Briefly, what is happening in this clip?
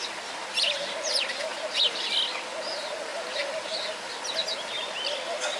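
Small birds chirping.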